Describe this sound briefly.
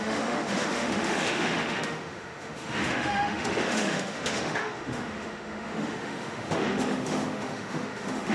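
Wheel loader working a pile of steel wreckage: engine running with metal debris scraping and clanking, and a few sharp metal bangs.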